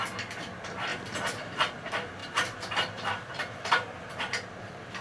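A cat nosing and nibbling the plastic wrapping on a new bed frame, giving irregular soft crinkles and clicks, about two or three a second.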